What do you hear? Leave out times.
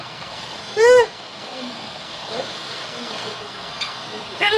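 Gender-reveal smoke cannon hissing steadily as it pours out coloured smoke.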